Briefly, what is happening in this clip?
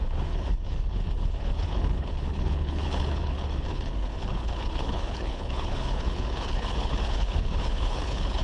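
Car driving through heavy rain, heard from inside the cabin: rain on the roof and windscreen and the tyres on the flooded road, over a steady low road rumble.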